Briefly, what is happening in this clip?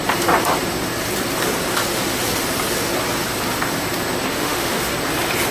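Rosenthal Trivision trimmer running, its conveyor belt drive giving a steady machine hum. A few light clicks and knocks come through it.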